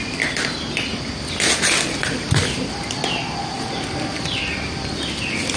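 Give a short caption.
Cats eating dry kibble off the floor: faint, irregular sharp crunches, over a steady high chirring of insects.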